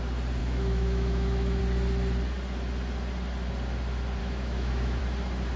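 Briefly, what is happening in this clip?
Skid steer loader's diesel engine running under hydraulic load as the forks lift a steel hoist ramp, with a steady hydraulic whine.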